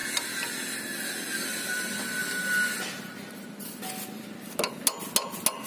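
Steel socket and T-handle wrench clinking as they are fitted together, with a quick run of about six sharp metal clicks near the end, over steady background noise.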